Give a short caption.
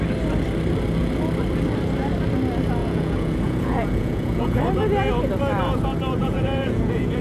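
Crowd of people chatting around the walker, individual voices rising out of the babble now and then, over a steady low mechanical hum.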